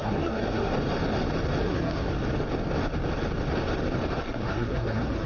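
Motorcycle cruising at a steady speed: engine running with wind rushing over the microphone, a steady low rumble.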